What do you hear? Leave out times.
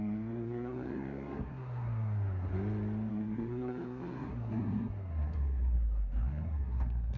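Engine of a small off-road 4x4 revving up and down under load as it climbs out of a muddy stream gully.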